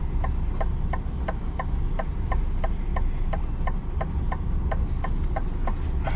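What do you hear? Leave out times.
Heavy truck's diesel engine idling, heard from inside the cab as a steady low hum with a fast, even ticking, while rain falls on the cab.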